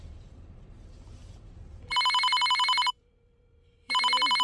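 Smartphone on speaker playing the ringing signal of an outgoing call: two buzzy rings, each about a second long with a second's gap, starting about two seconds in. Before the rings, a low steady car-cabin rumble.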